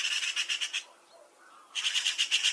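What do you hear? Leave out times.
Eurasian magpie chattering.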